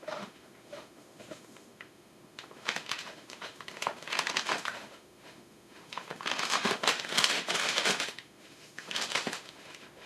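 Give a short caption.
A large plastic dry cat food bag crinkling in irregular bursts as a cat paws, clutches and rolls on it, with short quiet gaps between the bouts.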